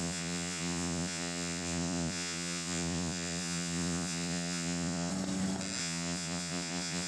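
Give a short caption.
Motorcycle engines revving, the pitch repeatedly rising and falling.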